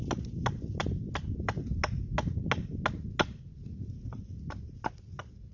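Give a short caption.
Hatchet chopping a piece of wood on a log table.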